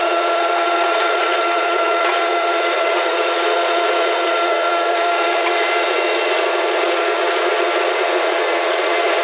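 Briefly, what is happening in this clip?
Steady mechanical whine with a hiss underneath, several fixed pitches holding without change throughout.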